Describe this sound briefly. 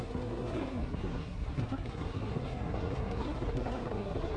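Mountain bike running fast down a rocky enduro trail: steady wind rush on the action camera's microphone, with tyres rumbling over stones and the bike rattling.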